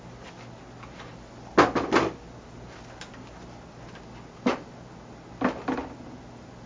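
Knocks and clunks of parts being handled and set down on a worktable: a pair about two seconds in, then single knocks and a pair spread over the next five seconds, over a low steady hum.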